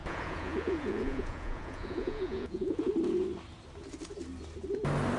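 Feral pigeons cooing: a string of low, wavering coos that rise and fall and overlap. The background noise changes abruptly about a third of a second in and again about five seconds in.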